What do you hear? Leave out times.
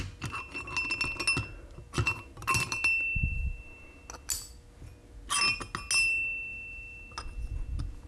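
Metal clutch plates and side-gear parts of a Dana 44 Powr-Lok limited-slip differential clinking against each other as they are handled and set down, about a dozen sharp clinks, several leaving a short metallic ring.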